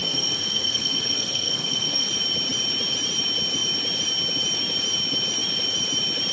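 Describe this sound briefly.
Steady white-noise hiss with a thin, high whistling tone held throughout.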